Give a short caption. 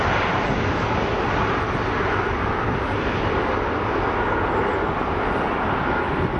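Airbus A319 airliner's twin jet engines running at high power as it rolls away down the runway: a loud, steady jet noise with a faint steady whine in it.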